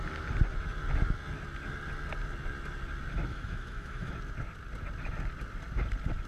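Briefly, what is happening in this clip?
KTM 300 EXC two-stroke dirt bike engine being ridden hard, its pitch rising and falling with the throttle.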